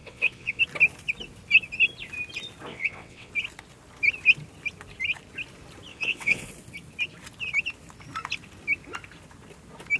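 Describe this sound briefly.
A flock of young Cornish Cross meat chicks peeping continuously, many short high calls overlapping, with light taps as they peck at feed in a metal trough.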